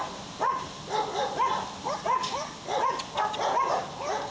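Belgian Shepherd puppy yipping and whining: a quick run of short, high calls that rise and fall, several a second.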